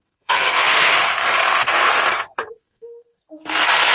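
Crackling, rustling noise in two bursts: one about two seconds long, and a second starting near the end.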